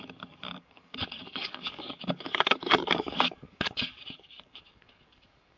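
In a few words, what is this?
rustling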